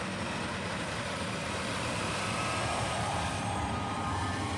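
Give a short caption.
Modified pulling tractor's engine running hard under load as it pulls the weight sled down the track, a loud steady roar with a high whine slowly rising in pitch.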